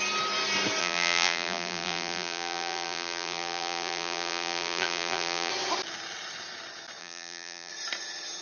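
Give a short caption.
Benchtop hollow-chisel mortiser running, its square chisel and auger plunging into wood to cut a mortise.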